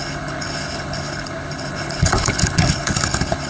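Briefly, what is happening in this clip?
Computer keyboard keys clicking as code is typed.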